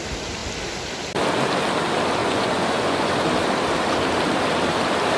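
Fast mountain river rushing over rocks, a steady noise of white water. About one and a half seconds in it cuts abruptly to a closer, louder rush of the rapids.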